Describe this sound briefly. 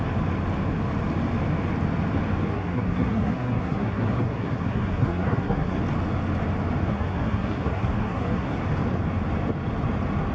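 Steady rumble of the container ship and the harbour tug working alongside it passing close by, mixed with wind noise on the microphone.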